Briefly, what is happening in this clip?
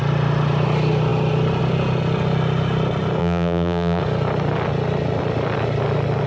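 Motorcycle engine running at a steady pace under way.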